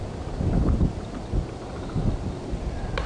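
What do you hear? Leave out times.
Wind rumble on the microphone over field ambience.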